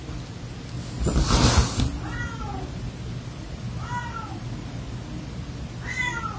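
A house cat meowing three times, faint and distant, each call falling in pitch: she is screaming at the front door to be let out into the hallway. A brief rustle comes about a second in.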